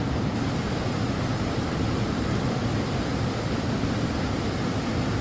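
Waterfall rushing steadily, an even hiss of falling water with no breaks.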